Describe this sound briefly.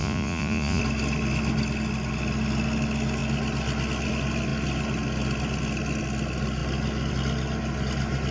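Paddy-field tractor engine running steadily at a constant pitch while it ploughs a flooded rice field.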